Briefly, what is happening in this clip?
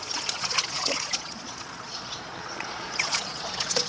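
Water trickling and splashing lightly beside a kayak, in many small irregular drips.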